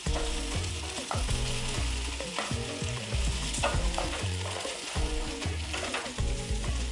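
A wooden spatula stirs and scrapes sliced okra and potato cubes in a nonstick kadai in repeated strokes, with the vegetables sizzling as they dry-fry uncovered. The okra has fried for five or six minutes and has changed colour.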